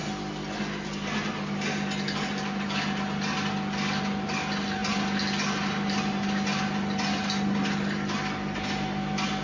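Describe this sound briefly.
Bouillon cube counting and filling machine running.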